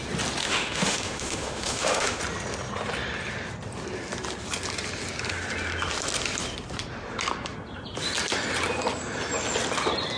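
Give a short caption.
Footsteps and rustling handling noise with scattered short clicks and knocks, over faint bird chirps.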